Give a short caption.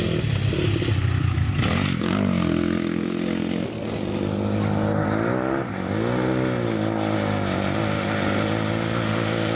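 Dirt bike engine revving hard, its pitch rising and falling again and again as the rider works the throttle and gears. A steady rush of noise runs under it as the bike ploughs through shallow water, throwing up spray.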